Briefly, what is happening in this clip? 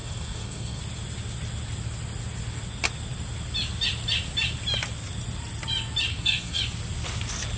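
A steady high-pitched insect drone, like crickets, runs under a low rumble.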